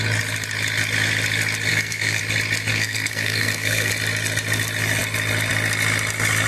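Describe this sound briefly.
Stick (arc) welding on a cracked steel truck axle housing: the arc crackles steadily over the constant drone of the welding machine.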